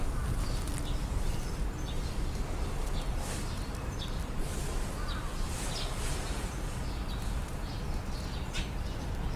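Street ambience with scattered faint bird chirps and light footsteps over a low steady rumble.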